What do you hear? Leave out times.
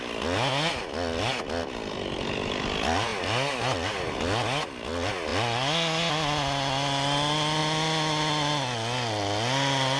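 Stihl 460 chainsaw with a 28-inch bar cutting into the base of a cottonwood trunk at high revs. Its engine pitch repeatedly sags as the chain loads up in the cut and climbs again, easing off briefly a few times before running back up.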